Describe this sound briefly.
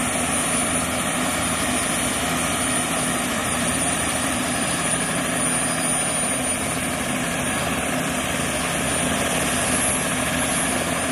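Turbine helicopters, Bell 206B JetRangers and AS350 Ecureuils, running steadily on the ground: an even rotor and engine noise with a constant high turbine whine over it.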